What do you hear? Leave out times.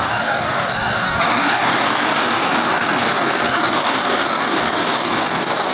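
Two-wheel power tiller's single-cylinder diesel engine running steadily under load while it tills dry soil.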